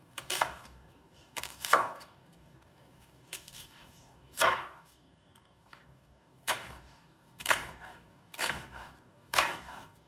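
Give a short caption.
Chef's knife slicing through an onion and knocking on a bamboo cutting board, about eight sharp cuts.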